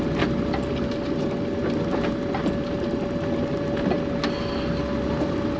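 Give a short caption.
Small fishing boat's outboard motor running under way, with hull and water noise.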